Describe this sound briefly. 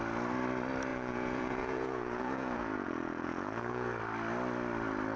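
MRF 140 RC pit bike's single-cylinder four-stroke engine revving up and down under throttle while being ridden.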